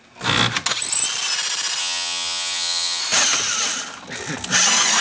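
Electric drill driving a 2-inch hole saw into a clamped wood block: a steady high whine over a cutting hiss. It starts about half a second in, the whine rises in pitch about a second in, and it drops out briefly near the end.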